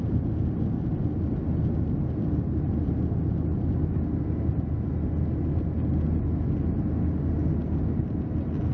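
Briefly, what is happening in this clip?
Cabin noise aboard a Boeing 737-800 climbing after takeoff: its CFM56-7B engines at climb power and the air rushing past the fuselage make a steady low drone at an even level.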